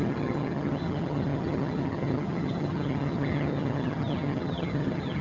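Diesel locomotive engine running steadily as a low, even drone, with birds chirping over it, including a quick run of falling chirps in the second half.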